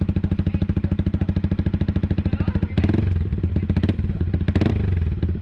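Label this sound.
motorcycle exhaust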